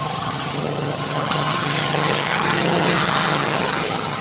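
A motor vehicle passing by: its engine noise swells to a peak about three seconds in, then fades away.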